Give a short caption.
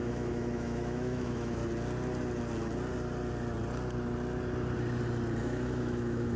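Homemade push mower powered by an 8.5 hp Briggs & Stratton pressure-washer engine, running steadily while cutting grass. Its note wavers slightly up and down in pitch.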